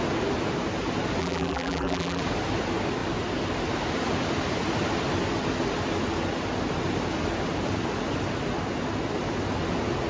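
Steady, even hiss of background room noise, with nothing else standing out.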